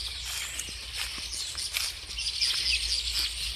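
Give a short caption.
Forest birds chirping, a busy stream of short, quickly falling high notes, over footsteps on a dirt forest path and a low rumble.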